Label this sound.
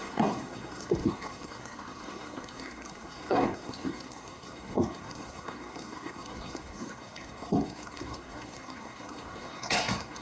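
simmering curry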